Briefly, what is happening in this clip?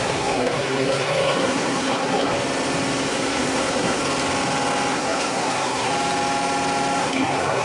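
Alpha 500-ton powder compacting press running as it presses powder metal parts: a loud, steady mechanical drone made of many steady tones, with no distinct stroke beat.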